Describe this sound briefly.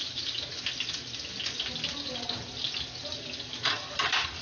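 Sliced onion and garlic sizzling in hot oil in a frying pan, a steady crackling hiss as they are sautéed and stirred with a spatula.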